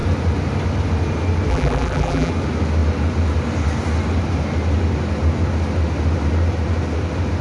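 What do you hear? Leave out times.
City bus riding along, heard from on board: a steady low engine rumble and road noise, with a faint whine that rises and falls and a few brief clicks.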